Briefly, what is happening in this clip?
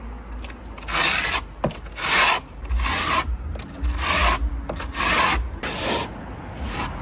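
Steel trowel and float working a thin coat of silicone render over a wall: a run of short rasping strokes.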